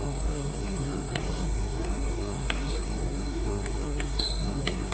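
Chalk tapping and scratching on a blackboard while writing: scattered faint clicks, a few a second, over a steady background hum.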